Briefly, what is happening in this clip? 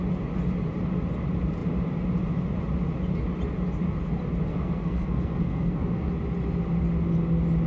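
Airbus A320-214 taxiing, heard from inside the cabin beside the wing: its CFM56-5B turbofan engines run at taxi power as a steady low hum and rumble.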